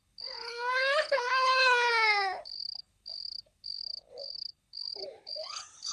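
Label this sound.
cricket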